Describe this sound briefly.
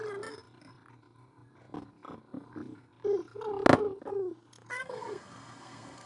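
Eating sounds close to the microphone: soft mouth noises and short hummed "mm" murmurs as two people eat soup with spoons from stainless steel bowls.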